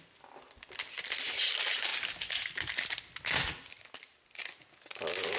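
Plastic foil wrapper of a Pokémon card booster pack crinkling as it is handled, then torn open with a sharp rip just before three and a half seconds in.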